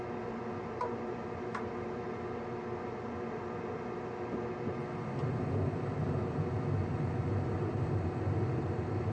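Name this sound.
gas furnace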